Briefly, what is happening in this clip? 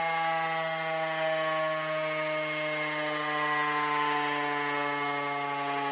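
Darley STH-10A three-phase electric outdoor warning siren winding down. Its loud wailing tone falls slowly and steadily in pitch the whole time.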